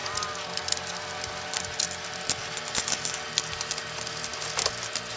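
Hard plastic parts of a large transforming robot figure clicking and knocking irregularly as they are handled and worked into position.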